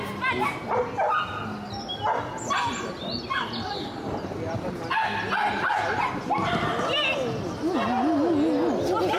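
A dog barking repeatedly in short, high-pitched yaps, with people's voices mixed in.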